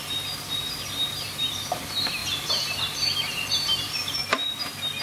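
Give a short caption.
Small birds chirping and twittering in the background over a steady low hum.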